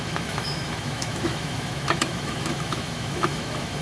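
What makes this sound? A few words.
metal fittings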